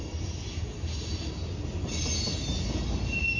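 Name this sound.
freight train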